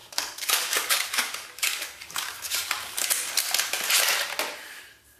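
Rapid, irregular plastic clicking and crinkling as red press-on nails are handled in their clear plastic tray and cardboard box, stopping shortly before the end.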